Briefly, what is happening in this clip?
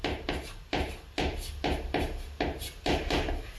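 A chalk stick writing on a chalkboard.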